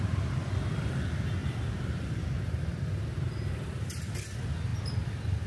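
Steady rumble of dense city street traffic, motorbikes and cars passing, with a brief hiss about four seconds in.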